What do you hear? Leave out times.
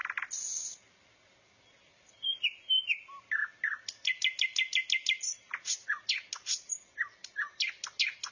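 Nightingale singing.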